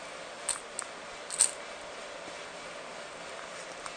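A baby's lip smacks while eating with his fingers in his mouth: three short, faint clicks about a second in, the last one the loudest.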